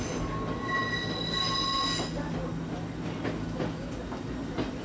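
Ichibata Electric Railway 2100-series electric train running at speed, heard from inside the car: the wheels squeal in a steady high tone for about a second and a half, starting about a second in, over the constant running noise. A couple of sharp clacks from the track come near the end.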